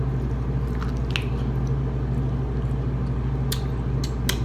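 A person chewing and biting into barbecue chicken held in the hands, with a few short wet mouth clicks, most of them near the end, over a steady low hum.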